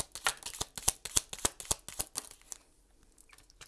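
A deck of oracle cards being shuffled and handled by hand: a quick run of sharp card flicks and clicks that thins out nearly three seconds in, followed by a few quieter taps as a card is picked up.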